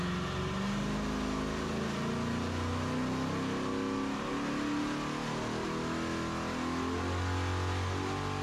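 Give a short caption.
540 cubic-inch big-block Chevy V8 on an engine dyno, making a wide-open-throttle pull, its note climbing as the revs rise toward 6,000 rpm.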